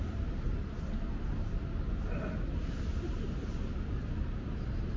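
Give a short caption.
City street ambience: a steady low rumble of traffic, with passers-by talking faintly.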